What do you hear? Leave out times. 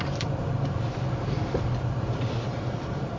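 Car engine idling, heard inside the cabin as a steady low hum.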